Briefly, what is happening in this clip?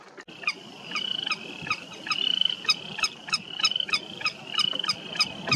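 Willet calling.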